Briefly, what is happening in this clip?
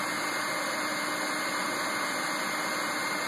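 Bee vacuum's motor running steadily while sucking a honeybee swarm off a tree branch: an even motor noise with a constant high whine.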